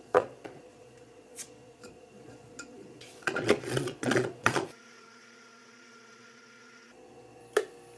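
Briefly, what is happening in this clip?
Tangerines being peeled by hand and handled on a counter: many small clicks, tears and knocks over a steady faint hum.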